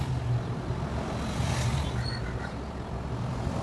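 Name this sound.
background rumble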